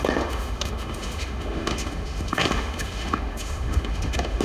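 Sharp knocks of a tennis ball on rackets and the hard court during a rally: a close pair just after the start and a louder single knock about two and a half seconds in.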